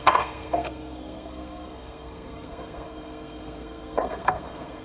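Wooden planks knocking against each other as boards are handled on a timber rack: one sharp knock about a third of a second in, a fainter one shortly after, and a few quick knocks near the end, over a steady machine hum.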